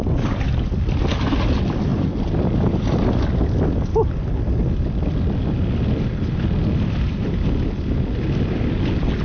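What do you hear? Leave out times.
Wind buffeting the microphone outdoors, a steady low rumble.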